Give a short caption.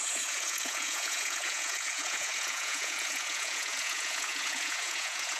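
Mountain spring water pouring steadily from a pipe spout and splashing onto rocks and into a shallow pool, with a small cascade running alongside.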